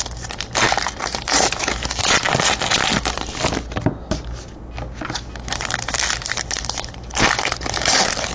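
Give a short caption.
Hands tearing open and crinkling the wrappers of football trading card packs, in irregular bursts of rustling and crackling with a few sharp snaps, as the cards are pulled out and shuffled.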